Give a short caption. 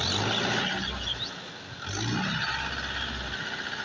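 Mahindra Yuvo tractor's diesel engine running under load while its rotary tiller churns wet paddy-field soil, a steady engine drone under a broad churning noise.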